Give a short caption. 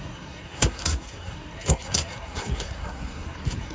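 Sharp, irregular clicks and knocks, about ten in all, as fish flesh is cut and pieces are worked against an upright curved fish-cutting blade over a wooden board.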